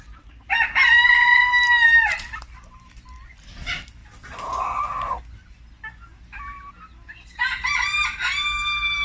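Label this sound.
rooster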